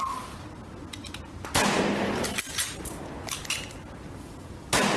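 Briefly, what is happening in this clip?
Eight rifle shots from a CZ 527 bolt-action carbine in 7.62x39mm, each echoing under the range's roof.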